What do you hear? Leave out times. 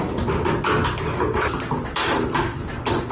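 Hand screwdriver backing out Phillips screws from a dryer's sheet-metal cabinet: light, irregular metallic clicks and scraping.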